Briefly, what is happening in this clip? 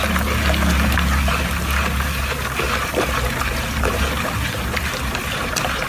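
Liquid being poured and stirred by hand in a plastic bucket: a steady trickling and sloshing, with scattered small knocks.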